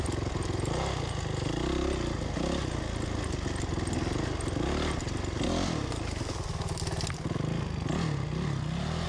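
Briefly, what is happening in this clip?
Honda CRF450 single-cylinder four-stroke dirt bike engine ridden hard off-road, its pitch rising and falling constantly as the throttle is worked through the gears.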